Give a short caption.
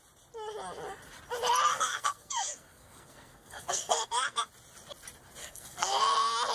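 A baby laughing in several bouts with short pauses between.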